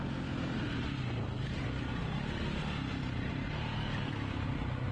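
2004 KTM 450 EXC's single-cylinder four-stroke engine running under load as the dirt bike is ridden at speed, at a steady level throughout.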